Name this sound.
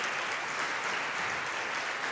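applause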